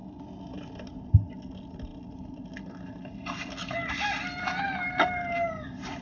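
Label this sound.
rooster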